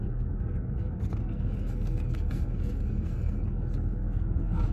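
Steady low rumble of a car running, heard from inside the car's cabin, with a few faint clicks.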